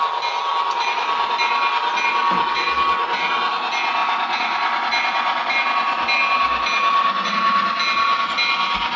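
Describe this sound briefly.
HO scale model diesel locomotive running on the layout track: a steady high motor whine with a regular repeating ticking pattern.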